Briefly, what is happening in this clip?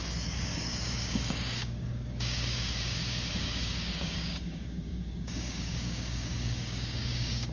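Aerosol can of painter's guide coat spraying in long hissing bursts with short pauses between, dusting a light black coat over gray urethane primer so that sanding marks and defects will show up in water sanding.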